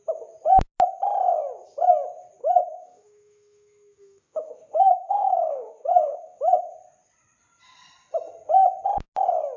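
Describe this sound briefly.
Spotted dove (tekukur) cooing.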